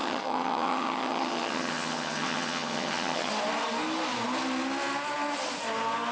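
Ford Escort Mk2 rally car driven flat out past on a loose gravel stage, its engine note climbing and dropping as the driver accelerates, lifts and accelerates again, twice. Under the engine, a steady hiss of tyres working through the loose gravel.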